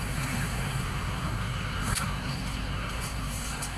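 Steady low background hum, with one sharp click about two seconds in.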